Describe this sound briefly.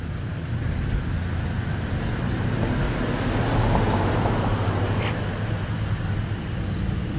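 A sedan driving past.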